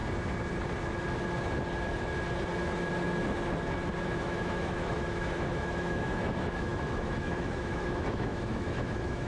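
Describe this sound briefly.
A boat motor running steadily under way.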